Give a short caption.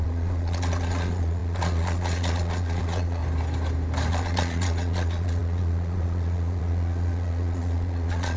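Backhoe loader's diesel engine running steadily at a low, even drone while the backhoe digs.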